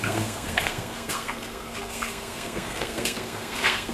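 Soft handling noises of sheets of paper and a laptop: scattered rustles and light taps, with a low steady hum underneath.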